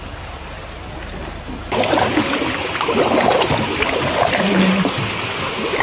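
Water lapping and gurgling against a plastic kayak hull and the rock close by, with small splashes and drips. It starts suddenly about two seconds in, after a faint low hum.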